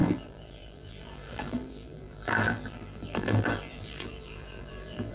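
A few sharp plastic knocks and clicks as a small blender cup is handled and its blade base fitted on. The loudest knock comes about two and a half seconds in, with two more about a second later.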